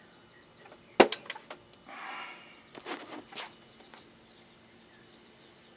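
A sharp click about half a second in as power is switched on to the repaired car amplifier, followed by a few softer handling noises and then a faint steady hum.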